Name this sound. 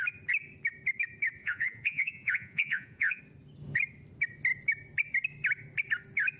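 bulbul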